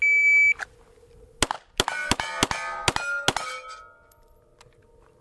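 A shot timer beeps once, then about a second later a Steyr L9A1 9mm pistol fires a fast string of shots, each hit ringing on steel plates. The ringing fades out about half a second after the last shot.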